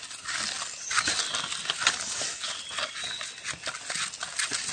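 Irregular crackling and rustling of dry forest leaf litter, footsteps and hands moving through it while mushrooms are picked.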